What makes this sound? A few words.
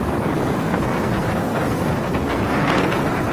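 ocean waves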